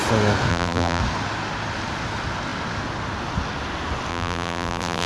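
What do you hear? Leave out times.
Road traffic passing on a wet, slushy road: a steady rush of tyres and engines from cars and a van going by.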